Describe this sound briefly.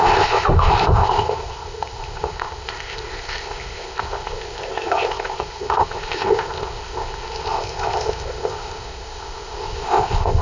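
Choppy sea water lapping and slapping against the hull of a plastic Hobie Revo 13 sit-on-top kayak, with a constant patter of small splashes.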